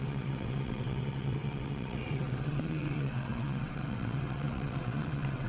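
Trane gas package unit starting on a heat call: its motor runs with a steady low hum while the gas valve is not yet open, as in the draft inducer's pre-purge before ignition.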